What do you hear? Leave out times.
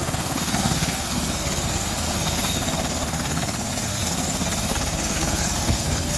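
Sikorsky UH-60A Black Hawk helicopter running on the ground, its twin General Electric T700 turboshaft engines and main rotor turning, with a steady high turbine whine over the rotor and engine noise.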